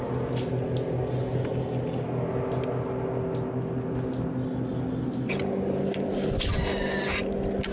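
Electric trolling motor running with a steady hum that changes pitch about five and a half seconds in. Scattered light clicks, with a short, louder rattling buzz near seven seconds.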